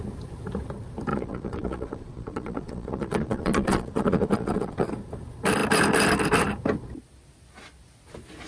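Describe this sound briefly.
Hands handling and fitting 3D-printed plastic gears onto a gearbox.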